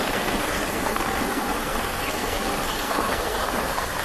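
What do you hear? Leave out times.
White rhinos grazing and moving through dry grass.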